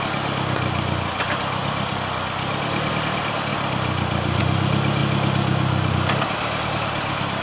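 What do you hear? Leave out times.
Suzuki Jimny JB43's four-cylinder petrol engine running at low revs under load in a muddy rut.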